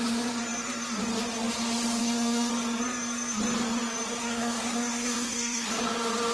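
A machine's motor running steadily with a constant hum at one pitch, wavering briefly a few times.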